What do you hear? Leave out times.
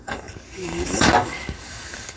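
Handling noise from a phone being repositioned against a fabric pet carrier.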